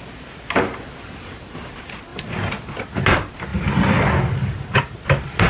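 Wooden dresser drawers sliding open and being pushed shut: a sliding rumble at the start and another about three to four seconds in, and several sharp knocks as drawers bump closed.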